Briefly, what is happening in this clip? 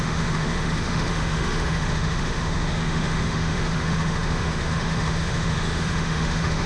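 Rotax 582 two-stroke twin engine of a gyroplane on floats, running at a steady pitch as the aircraft taxis on the water. Over it is a constant rushing noise.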